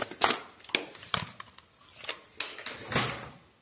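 A stack of cardstock folders being lifted and slid aside inside a cardboard box: a run of paper rustles, light knocks and scrapes, stopping about three and a half seconds in.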